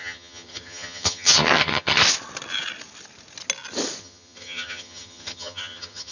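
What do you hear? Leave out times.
Ice skate blades scraping and clicking on a sheet of clear natural ice in irregular strokes.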